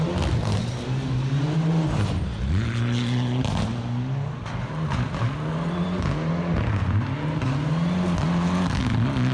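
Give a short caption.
Rally cars accelerating hard on a gravel stage, one after another: the engines rev up through the gears, the pitch climbing and dropping back again and again at each shift.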